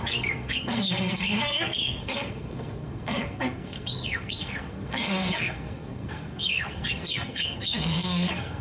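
Common myna calling in several bouts: harsh squawks and gurgles, with a few sharp falling whistles in the middle.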